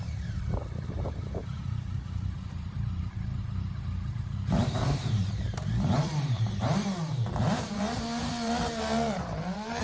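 Sport motorcycle engine revved hard over and over, its pitch swooping up and down about once a second. Between about a half and four and a half seconds in it settles to a lower, steadier note before the revving picks up again.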